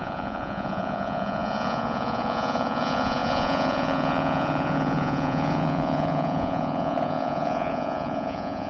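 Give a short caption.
Robart R780 seven-cylinder radial engine of a scale-model Fairchild PT-23 opening up for the takeoff run.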